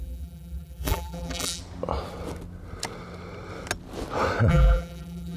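Daystate Redwolf PCP air rifle firing a single slug about half a second in, a sharp crack, followed by a few short mechanical clicks as the action is worked for the next shot. Near the end comes a short, louder low sound that drops in pitch.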